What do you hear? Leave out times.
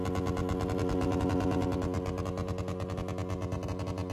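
Yamaha MT-15 V2's single-cylinder engine breathing through an aftermarket SC Project slip-on exhaust.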